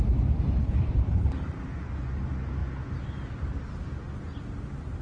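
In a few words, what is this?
wind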